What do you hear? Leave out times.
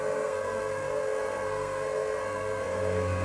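A steady, droning hum of several held tones.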